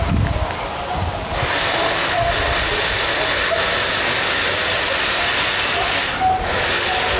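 A steady hiss sets in about one and a half seconds in, breaks off briefly near the end, then returns. Faint short chirps sound beneath it.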